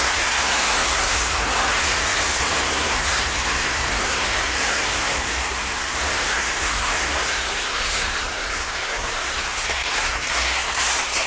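Steady rushing noise of wind on the microphone and skis running fast over firm, crusted snow on a downhill run. It starts suddenly, and crackling clicks come in near the end.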